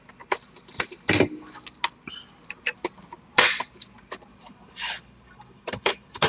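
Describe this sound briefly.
Plastic retaining clips of a Dell Inspiron 15 5567's case snapping loose as its two halves are pried apart: a run of irregular sharp clicks and snaps.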